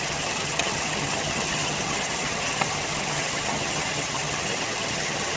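Heavy rain pouring down onto a garden and patio, a steady hiss with a couple of faint ticks.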